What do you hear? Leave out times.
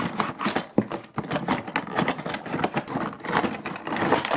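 Plastic toy track pieces clacking and scraping against cardboard packaging as they are pulled out of a toy box. It is a dense run of clicks and knocks with crinkling mixed in.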